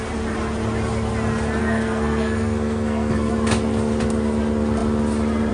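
Motorboat engine running at a steady speed: a low rumble with a steady hum that sets in just after the start.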